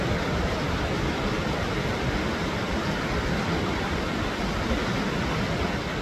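Floodwater pouring over a dam's weir and rushing over rocks in a steady, dense rush, with a higher hiss rising in pitch near the end.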